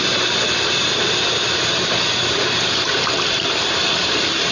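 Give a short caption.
Browned chicken pieces sizzling steadily in a large stainless steel pan.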